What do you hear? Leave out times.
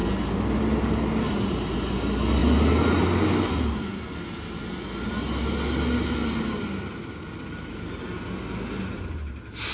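A front-loading garbage truck with a Curotto-Can runs its diesel engine, revving up and down several times to drive the hydraulic arms as they lift the can over the cab.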